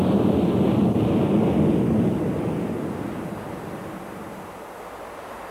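Jet engines of a Boeing 747 freighter at takeoff power, a steady low rumbling noise that fades down over the second half.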